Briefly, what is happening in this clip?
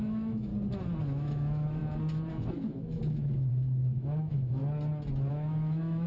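Toyota Corolla 1.6 rally car's four-cylinder engine at racing revs, heard from inside the cockpit.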